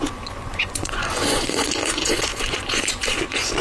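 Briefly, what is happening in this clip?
A person eating close to the microphone: a steady run of crunching bites and wet chewing, with many small sharp clicks and cracks.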